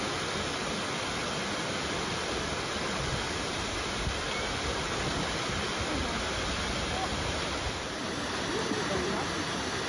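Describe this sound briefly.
Steady rush of water from a pool's spout jet arcing into the pool, with faint voices in the background.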